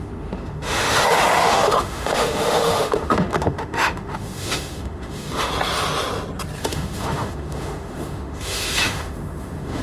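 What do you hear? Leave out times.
Plastic Allosaurus action figure being handled and moved on a tabletop: several short bursts of scraping and rubbing, with a few sharp clicks.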